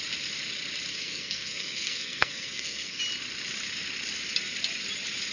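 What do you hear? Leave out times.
Crackling and light clinking from a horse-drawn plough working through dry stubble, with its chains and harness, over a steady hiss.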